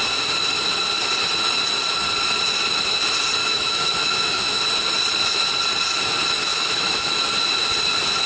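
Jet engines of a B-2 Spirit stealth bomber running at taxi power: a steady jet whine, with several high tones held over an even rush of noise.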